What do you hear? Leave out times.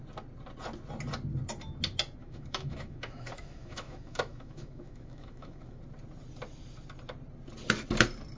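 Scattered light clicks and taps of small boat driveline hardware being handled and fitted, a strut and shim going onto the flex cable.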